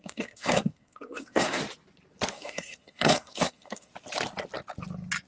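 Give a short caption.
Plastic wrapping of trading-card boxes and packs being torn open and crinkled, in short, irregular crackles and rips.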